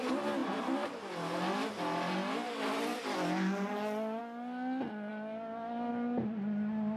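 Ford Escort Mk2 rally car engine revving up and down through a bend, then accelerating hard. The pitch climbs steadily and drops at two upshifts, about four and a half and six seconds in.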